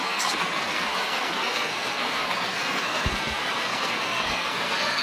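Steady rain: an even, unbroken hiss. Two dull low bumps come about three and four and a half seconds in.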